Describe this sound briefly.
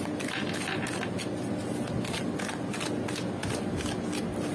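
A deck of oracle cards being shuffled by hand.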